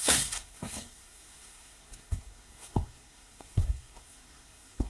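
Small handling noises on a craft table: a papery rustle as a card is slid across the work mat at the start, then four soft, separate knocks as a plastic ink pad is picked up and handled.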